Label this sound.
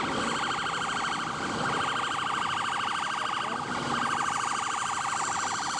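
ambulance siren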